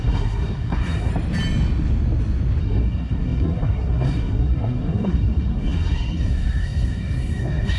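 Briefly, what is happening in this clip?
Union Pacific freight train's tank cars rolling past close by: steel wheels rumbling on the rail with sharp clicks and clanks, and several bursts of high-pitched wheel squeal.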